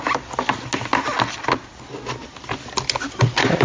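Hard black plastic trays of a salon trolley cart being handled, giving irregular clicks and knocks, the loudest a little before the end.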